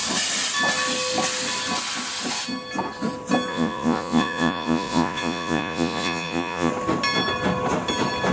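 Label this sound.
steam locomotive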